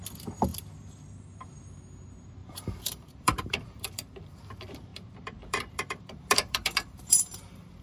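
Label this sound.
hand tools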